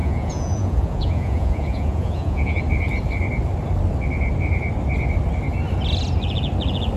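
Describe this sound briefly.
Small birds chirping.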